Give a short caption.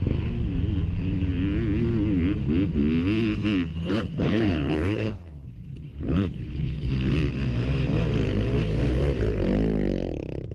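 Dirt bike engine running under way off-road, its revs rising and falling with the throttle; several times the engine note drops off sharply for a moment before picking up again.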